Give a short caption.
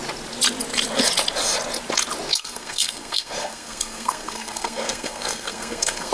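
Close-miked wet squishing of a hand mixing curry-soaked rice, with irregular sharp wet clicks and smacks, and wet chewing sounds.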